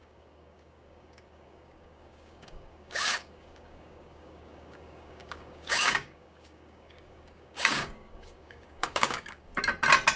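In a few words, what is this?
drill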